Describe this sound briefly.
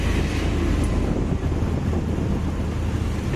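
Motorcycle taxi cab's engine running steadily underway, a continuous low drone mixed with road and wind noise inside the open-sided cab.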